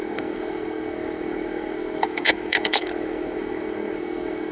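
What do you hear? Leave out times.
Scattered sharp clicks and clacks of parts or tools being handled, some singly and some in quick clusters, over a steady low hum.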